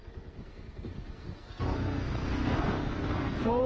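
Motorcycle engine running under way with wind rushing over the microphone; a little under two seconds in, the sound jumps suddenly to a louder, fuller rush with a steady low engine note.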